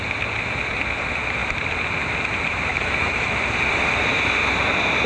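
Heavy rain pouring onto a flooded street, with a car driving through the standing water and throwing up spray. It gets a little louder from about three and a half seconds in, as the car passes close.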